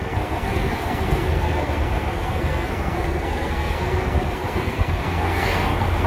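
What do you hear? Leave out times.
Inside the cabin of a 1997 Mercedes-Benz E420 driving at low speed: a steady low rumble from its 4.2-litre V8 and the tyres on the road, with a few brief clicks now and then.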